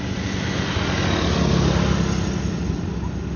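A motor vehicle passing on a nearby road: engine and tyre noise swelling to its loudest about one and a half seconds in, then fading.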